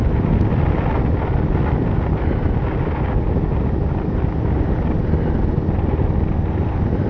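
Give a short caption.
Motorcycle engine running steadily at cruising speed, a low even hum, with wind rushing past the microphone.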